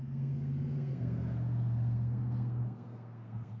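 A passing road vehicle's engine: a loud, steady low drone whose pitch drops slightly about a second in and fades out near the end.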